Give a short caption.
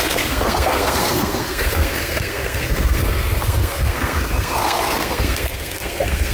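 Wind rumbling on the microphone over small waves washing on a pebble shore.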